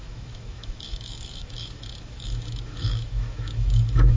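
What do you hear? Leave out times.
Spinning reel being cranked in bursts while a fish is fought on the rod, giving rounds of light ticking.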